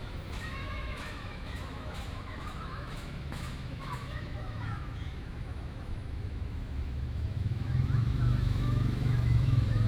in the Park, Traffic sound, sound of birds, Child
Datong District, Taipei City, Taiwan, 10 April 2017